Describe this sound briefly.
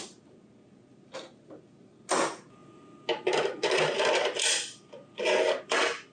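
A series of plastic clicks, knocks and scrapes from a staple cartridge holder being pushed into a printer finisher and the finisher's plastic front door being shut.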